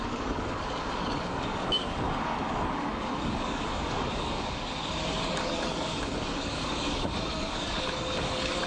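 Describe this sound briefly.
Cake Kalk electric motorcycle riding through city traffic: road and wind noise with a thin motor whine that rises in pitch as the bike speeds up and falls again as it slows.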